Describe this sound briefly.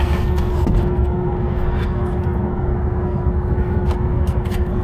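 An idling engine gives a steady low rumble with a constant hum.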